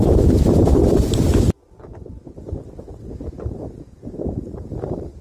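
Strong wind buffeting the microphone in a loud rushing roar that cuts off abruptly about one and a half seconds in. After that, only softer, intermittent gusts of wind noise are heard.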